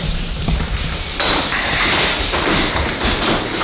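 Handling noise of a camera being picked up and carried: a low rumble with a few soft knocks and bumps.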